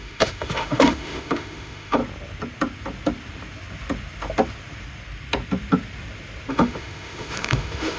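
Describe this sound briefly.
Handling noise: scattered light clicks and rubbing.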